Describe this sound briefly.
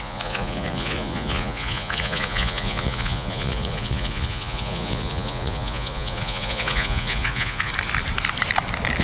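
Aerosol spray-paint can hissing as paint is sprayed, with fine crackling throughout.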